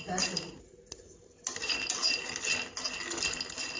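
A metal spoon stirs raw peanuts dry-roasting in a steel kadai: the nuts rattle and scrape against the pan with clinks of the spoon. A short burst of stirring, a pause of about a second, then steady clattering stirring from about one and a half seconds in.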